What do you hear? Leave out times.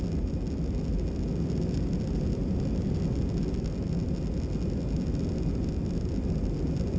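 Airbus A320's jet engines at takeoff power, heard inside the cabin as a loud, steady rumble through the takeoff run and initial climb.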